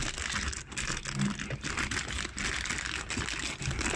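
Thin clear plastic bag crinkling continuously as hands squeeze and pull it open to free a toy locomotive, with many small sharp crackles.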